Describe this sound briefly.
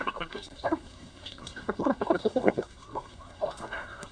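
A flock of domestic chickens, hens and roosters, clucking in quick runs.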